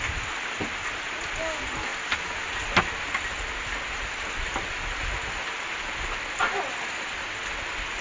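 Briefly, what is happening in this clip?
Steady heavy rain falling on foliage and splashing into standing water, with scattered sharper drip knocks.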